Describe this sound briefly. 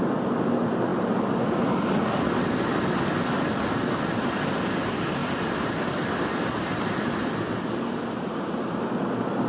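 Tōkaidō Shinkansen train running through the station past the platform: a loud, steady rushing noise with a low hum.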